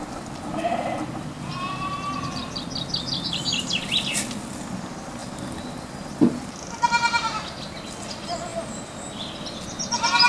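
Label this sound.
goat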